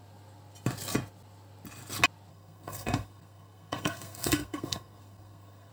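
Wooden spatula knocking and scraping against a baking tray and a ceramic plate as baked buns are lifted and set down: several separate short clatters, a few seconds apart.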